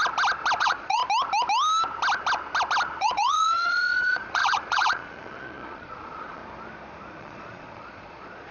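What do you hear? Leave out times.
Emergency siren of an ambulance escort.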